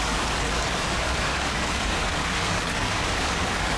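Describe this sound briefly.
A steady, even hiss like rain, with an uneven low rumble beneath it.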